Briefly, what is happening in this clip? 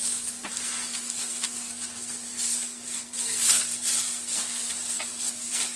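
Plastic grocery bags rustling and crinkling as items are packed into them by hand.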